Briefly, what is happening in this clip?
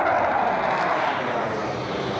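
Jet engines of four F-16 Fighting Falcons flying over in close formation.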